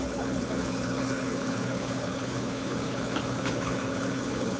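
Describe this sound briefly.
Diesel engine of a JCB mini excavator running steadily while it works, with a couple of short knocks as the bucket digs and dumps soil onto a pile.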